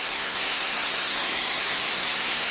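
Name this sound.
rain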